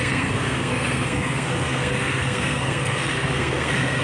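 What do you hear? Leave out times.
Steady mechanical drone of machinery running, with a constant low hum and a faint steady higher tone, and a few light ticks scattered through it.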